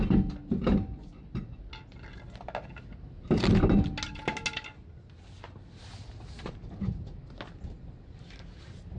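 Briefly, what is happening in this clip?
Steel pry bar levering a heavy steel truck wheel off its hub studs: a series of sharp metallic clanks with a ringing tone.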